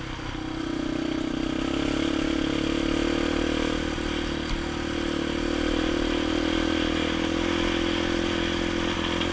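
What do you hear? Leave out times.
Dirt bike engine running steadily under way, with a steady pitched note and some rattle from the ride.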